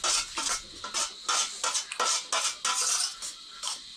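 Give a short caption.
Metal utensils clinking and scraping against pots and dishes.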